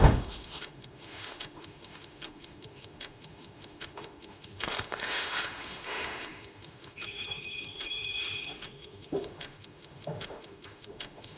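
Clock ticking, fast and even, counting down the answer time of a timed quiz question.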